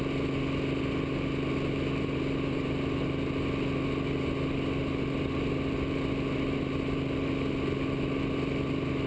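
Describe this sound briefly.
Steady hum of a small camera drone's motors and propellers in level flight, a low whine holding one pitch and loudness throughout.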